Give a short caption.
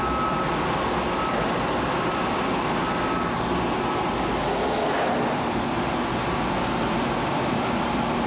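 Screw press and surrounding processing-plant machinery running steadily and loudly as the press discharges egg-shell press cake.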